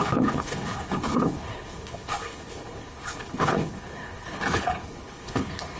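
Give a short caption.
Wooden slats knocking and scraping against the wooden frame of a compost bin as they are lifted out of its front and stacked. The knocks are scattered.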